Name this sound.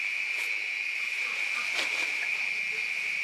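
insect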